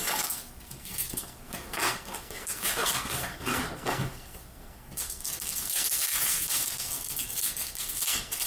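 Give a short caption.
Trading-card packs and their wrappers being handled and torn open, with a cardboard card box being opened.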